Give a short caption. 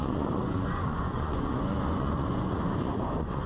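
2017 KTM EXC 300's single-cylinder two-stroke engine running steadily as the bike is ridden along a dirt trail, with wind noise on the microphone.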